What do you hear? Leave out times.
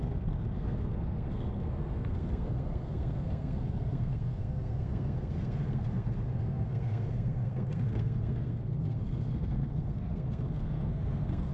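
Wind rushing over the camera's microphone on a fast road-bike descent at 20 to 34 mph: a steady, loud, low rumble.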